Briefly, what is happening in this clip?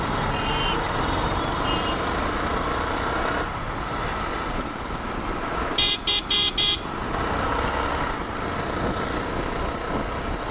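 Motorcycle ride through heavy road traffic: a steady rumble of engine and wind noise, with vehicle horns honking around.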